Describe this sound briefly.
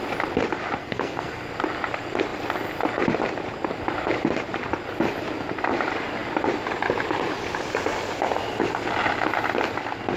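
Fireworks going off: many sharp pops and cracks in quick, irregular succession, overlapping one another.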